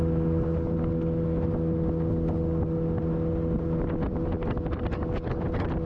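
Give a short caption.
Outboard engine of a polyethylene jetboat running at a steady speed while the boat travels over the water.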